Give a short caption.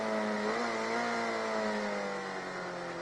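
Yamaha FZ600 inline-four engine heard onboard, its note falling steadily as the bike slows after the race, with several brief throttle blips on the way down.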